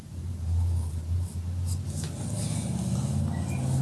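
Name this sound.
pencil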